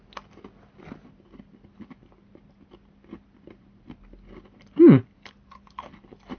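Someone chewing crunchy baked salted pretzel rings, a run of small crisp crunches. About five seconds in comes a short hum from the voice, falling in pitch.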